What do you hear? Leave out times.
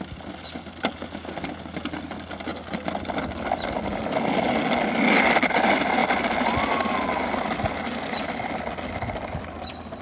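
Plastic toy garbage truck pushed along an asphalt path.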